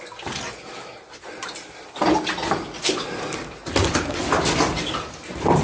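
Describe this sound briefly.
Footsteps splashing irregularly through shallow water in a flooded mine tunnel, echoing off the rock.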